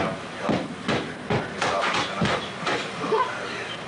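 Repeated blows of a hand tool breaking up a floor, about two strikes a second, eight or so in all, stopping about three seconds in.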